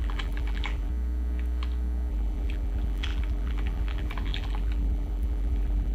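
Computer keyboard typing: faint, irregular keystrokes in short runs, over a steady low electrical hum.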